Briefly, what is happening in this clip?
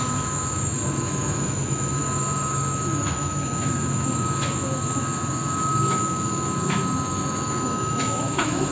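Steady indoor room tone: a thin, high, constant whine with a few faint clicks and taps.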